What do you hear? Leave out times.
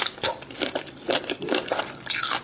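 Close-miked wet chewing and lip-smacking of king crab meat with creamy sauce, full of sharp, irregular wet mouth clicks and smacks.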